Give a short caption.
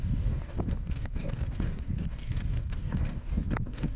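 Mountain bike riding down a rough trail: a steady wind rush on the microphone with constant rattles and knocks from the bike over the ground.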